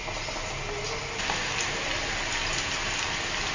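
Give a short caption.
Pakora batter of radish leaves and gram flour sizzling as it is dropped by hand into hot oil in a kadhai.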